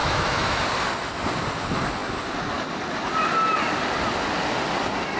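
Steady rushing of wind and running stream water heard from a moving chairlift, easing a little about a second in. A short high chirp sounds about three and a half seconds in.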